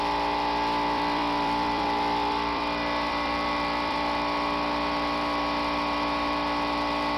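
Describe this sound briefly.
Air compressor for a paint spray gun running loudly and steadily, a constant machine hum with several steady tones.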